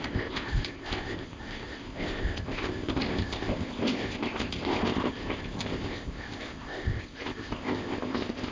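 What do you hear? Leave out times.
Mountain bike climbing a steep, technical rock section: tyres, chain and frame knocking and rattling over stones, with many sharp clicks and knocks throughout.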